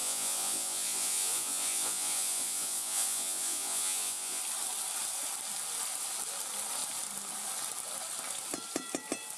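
Tomato pieces sizzling steadily in hot oil in a metal kadai, stirred with a flat metal spatula. Near the end come four or five sharp, ringing metallic clinks as the spatula knocks against the pan.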